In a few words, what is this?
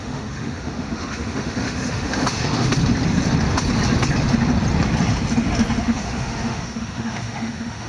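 tram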